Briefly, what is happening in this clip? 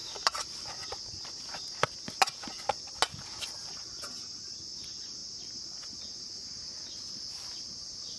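Insects chirring steadily in a high, unbroken drone.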